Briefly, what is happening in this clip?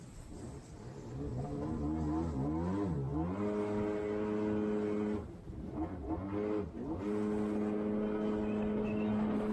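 Jet ski engine revving.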